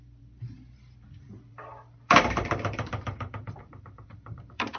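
A sudden sharp knock about two seconds in, followed by a fast rattle of knocks that dies away over about two seconds. Lighter clicks come at the start and near the end.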